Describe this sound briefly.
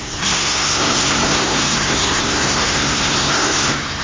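Plasma cutter on a CNC table cutting steel plate.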